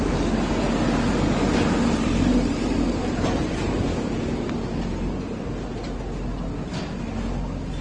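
Diesel engine of a wheeled backhoe loader running steadily, a little fainter in the second half.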